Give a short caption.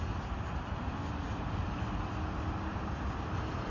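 Freight train of tank cars rolling across a bridge: a steady rumble of wheels on the rails.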